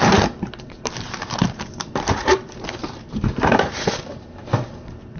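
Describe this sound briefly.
Sealed trading-card packs in shiny crimped wrappers crinkling and rustling as stacks of them are picked up and shifted by hand, in short irregular rustles with sharp crinkles.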